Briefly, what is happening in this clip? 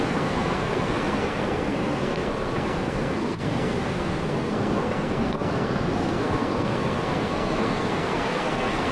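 Sea waves washing in a steady surf.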